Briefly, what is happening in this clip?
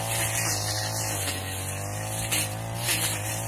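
Petrol brush cutter running at cutting speed through thick grass and weeds, its engine pitch wavering gently up and down as the load changes.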